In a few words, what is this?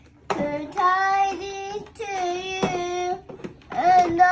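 child singing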